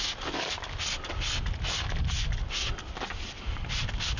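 Hand trigger spray bottle squirting cleaner in quick repeated spritzes, about two to three short hisses a second.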